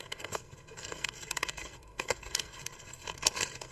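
A person chewing a light, airy snack that she likens to freeze-dried food: a run of crisp crackling crunches, many small snaps close together.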